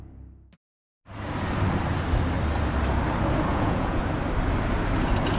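The tail of a logo sting fades out, then after a brief silence a steady city street traffic noise comes in, with some faint clicking near the end.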